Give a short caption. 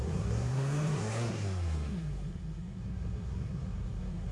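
An off-road vehicle's engine is revved up and down over and over.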